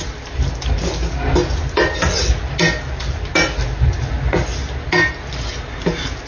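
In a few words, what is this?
stirring utensil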